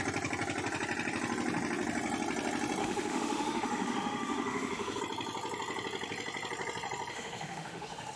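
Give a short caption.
Eicher 241 tractor's single-cylinder diesel engine.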